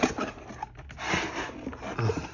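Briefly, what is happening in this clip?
Cardboard product box and plastic air-pillow packing being handled and opened.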